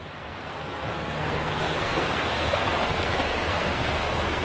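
River water flowing, a steady even noise that grows louder over the first second.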